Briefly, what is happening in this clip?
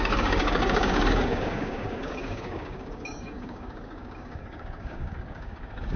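Diesel engine of a JCB backhoe loader running with a steady, deep, even throb. After a sudden break, a farm tractor pulling a loaded trolley.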